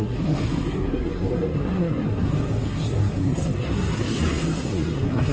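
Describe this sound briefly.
CSX double-stack intermodal freight train rolling past close by: a steady rumble of wheels on rail, with occasional brief high-pitched wheel squeals and clanks.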